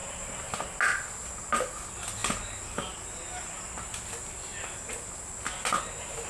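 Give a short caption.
A hand mashing boiled potatoes in a steel plate, giving sharp, irregular clicks and knocks against the metal.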